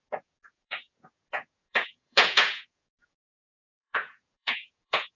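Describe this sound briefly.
Chalk writing on a blackboard: a quick run of short, sharp taps and scrapes.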